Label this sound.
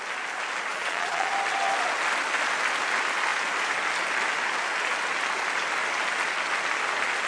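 applause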